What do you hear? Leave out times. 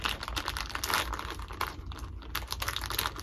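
A candy wrapper crinkling and tearing as a REESE'S Big Cup is unwrapped by hand.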